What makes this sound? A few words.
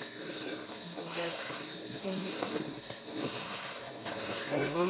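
insects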